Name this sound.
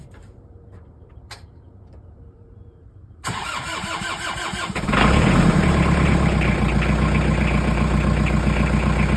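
tractor engine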